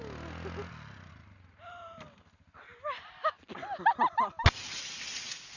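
A quad bike's engine runs as the machine tips over onto its side in snow, with a falling yell at the start and short shouts about two and a half to four and a half seconds in. About four and a half seconds in comes a sharp click, then a steady hiss.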